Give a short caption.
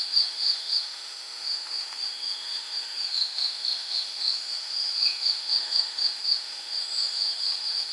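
Insects chirping.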